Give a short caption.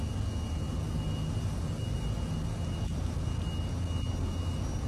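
Airbus A330-900neo's twin Rolls-Royce Trent 7000 turbofans at take-off thrust as the jet lifts off and climbs away. The sound is a steady, deep jet rumble with a thin high tone over it.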